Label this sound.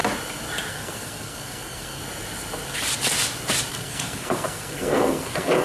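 handling noise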